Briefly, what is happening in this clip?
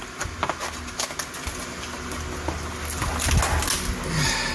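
Peel ply being pulled off cured fiberglass by gloved hands.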